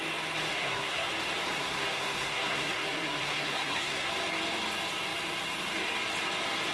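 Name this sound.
drill press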